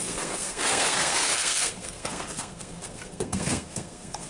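Foam packing rubbing and scraping against a cardboard box as it is pulled out, for about a second, followed by light handling clicks and a thump near the end as the miniature engine's wooden base is set down.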